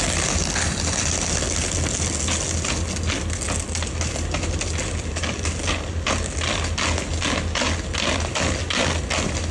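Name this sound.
inline skates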